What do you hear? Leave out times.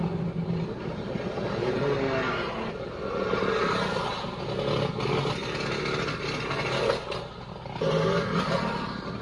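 Small gas engine of a homemade motor trike running and changing speed, in several short clips cut one after another.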